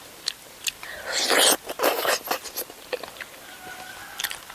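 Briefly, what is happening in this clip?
Close-miked sounds of eating a soft purple-fleshed fruit: scattered wet mouth clicks and smacks.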